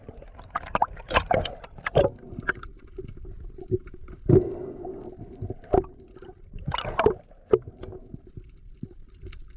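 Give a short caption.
Underwater sound picked up by an action camera's housing: a muffled, murky water rush broken by many sharp knocks and clicks, beginning with a splash as the camera goes under.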